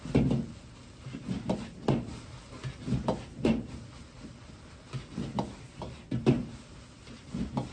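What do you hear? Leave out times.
Metal ladle striking and scraping a wok as fried rice is tossed and stir-fried over a high gas flame.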